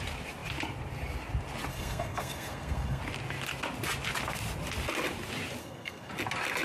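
An aluminium radiator being handled and fitted into a car's radiator support: scattered light knocks, clicks and scrapes, with a few sharper knocks about three and a half and five seconds in and again near the end.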